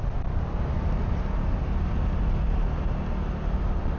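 Loud, steady low rumble of vehicle and road traffic noise, with no distinct events.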